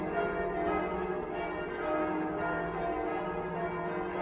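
Church bells pealing, several bells struck one after another in steady succession with their tones ringing on and overlapping; the peal fades in at the start.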